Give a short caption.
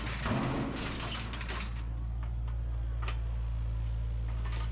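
Kubota KX057-5 mini excavator's diesel engine running steadily while its bucket and thumb tear into a minibus body, with repeated crunching, cracking and breaking of sheet metal and glass.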